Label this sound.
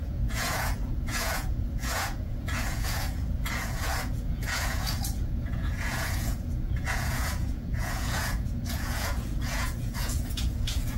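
dog brushing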